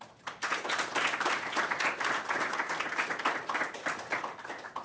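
Audience applauding, the clapping building up within the first second and dying away near the end.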